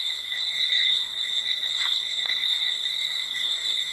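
A steady dusk chorus of high-pitched chirping calls from small animals, running without a break. A couple of faint clicks come about halfway through.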